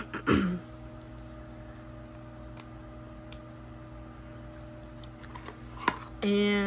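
Light clicks and handling noises from photo cards and plastic card sleeves being handled, over a faint steady hum. A short held voice-like tone comes near the end.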